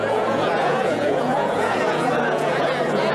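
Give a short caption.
Crowd chatter: many people talking at once in a steady, dense babble with no single voice standing out.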